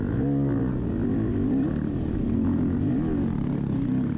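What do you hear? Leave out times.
Dirt bike engine ridden hard, its pitch rising and falling again and again as the throttle is opened and closed, with wind noise on the microphone.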